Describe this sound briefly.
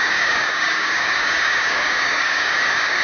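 Motorcycle riding at speed on an open road.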